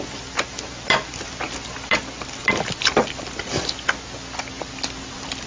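Eating sounds: a scattered run of sharp clicks and taps from chopsticks on a ceramic plate of jajang rice and from chewing, spaced about a half-second to a second apart.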